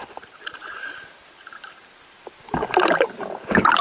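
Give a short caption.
Water splashing and sloshing in several bursts as a speared carp is handled and lifted at the water's surface.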